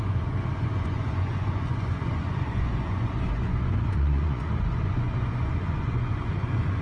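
Steady low hum of a car's engine with road and cabin noise, heard from inside the car.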